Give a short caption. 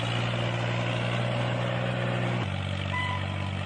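Tractor engine running steadily with a low hum.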